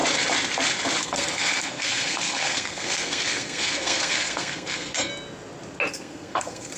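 A metal spatula stirring and scraping dry red chillies and garlic cloves around a kadai as they fry in a little oil, with a light sizzle. The stirring stops about five seconds in, leaving only a few taps and a short metallic clink.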